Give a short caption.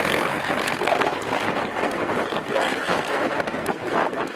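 Race quad (ATV) engines running on a motocross track, a steady, loud mechanical drone with no break.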